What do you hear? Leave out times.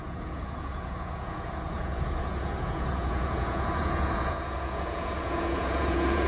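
DE6400 diesel-electric locomotive pulling away with two passenger coaches, its diesel engine working.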